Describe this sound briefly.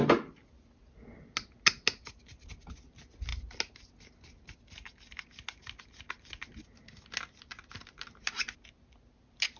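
Scattered small clicks and taps of plastic and metal at irregular intervals, with a couple of louder knocks: hands fitting M3 nuts and screwing bolts into a 3D-printed plastic battery adapter.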